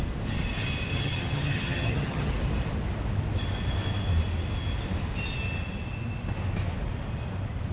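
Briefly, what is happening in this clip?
Empty autorack freight cars rolling slowly past with a steady low rumble.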